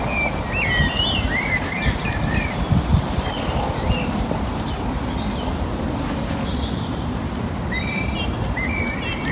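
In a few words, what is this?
sheep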